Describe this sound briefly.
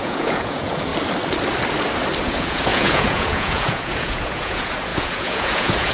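Rushing water of river rapids around a kayak.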